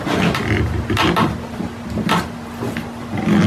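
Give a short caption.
A few light clicks and taps of small metal parts.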